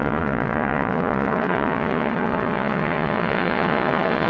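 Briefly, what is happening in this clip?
Boeing 747-400 freighter's four jet engines on landing approach, a steady rumble that grows louder as the aircraft nears and passes almost overhead.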